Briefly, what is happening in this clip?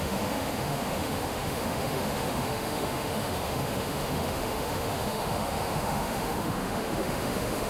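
River rapids rushing steadily over shallow rock ledges.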